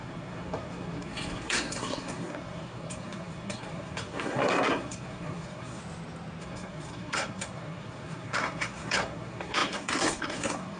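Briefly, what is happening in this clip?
Steel chain links clinking and metal clanking as an engine hung on chains is lowered onto a wooden dolly. Sharp clinks come scattered through.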